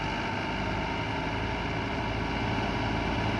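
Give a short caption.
New Holland Fiat 480 tractor's three-cylinder diesel engine running steadily at idle.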